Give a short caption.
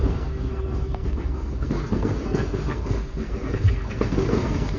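Flock of mallard ducks and geese calling at the water's edge, a busy mix of quacks and honks.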